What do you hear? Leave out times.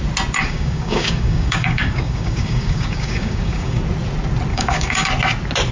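Small metal clicks and taps of a screwdriver prying a metal washer off a reel mower's wheel axle.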